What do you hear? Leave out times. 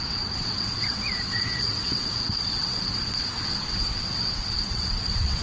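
An insect trilling steadily in one high unbroken tone, faint.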